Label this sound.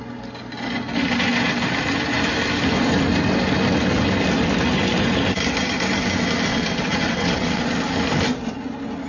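bandsaw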